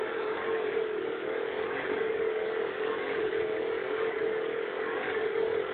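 Kymco scooter engine idling steadily at the exhaust silencer, a constant hum with a slight waver in pitch.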